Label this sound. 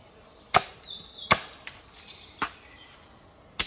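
axe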